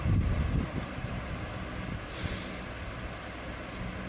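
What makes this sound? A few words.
handling noise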